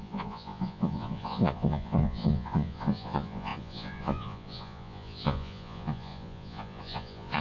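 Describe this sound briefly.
Screwdriver working out the screws of a car's plastic interior door trim: irregular clicks and knocks of metal on screw heads and plastic.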